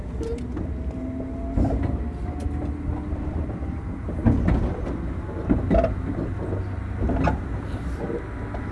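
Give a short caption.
Running sound inside the motor car of a JR Kyushu 103-1500 series electric train: a steady rumble with clicks of wheels over rail joints. A faint whine, likely from the traction motors, slowly rises in pitch.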